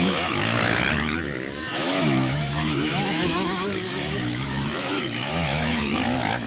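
Motocross dirt bike engines revving hard and easing off as the bikes take jumps, the pitch rising and falling over and over.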